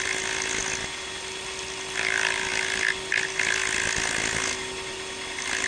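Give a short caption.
Milling machine spindle running with a steady hum while its cutter mills an aluminium engine mount.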